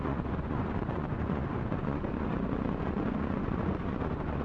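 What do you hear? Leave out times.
Wind rushing and buffeting the microphone on a motorcycle at road speed, with the motorcycle's engine running underneath. The engine's note shows through faintly now and then.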